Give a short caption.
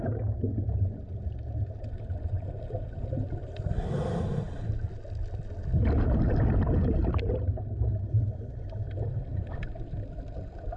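A scuba diver breathing through a regulator underwater.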